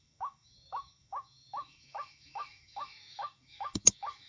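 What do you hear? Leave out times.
White-breasted waterhen calls.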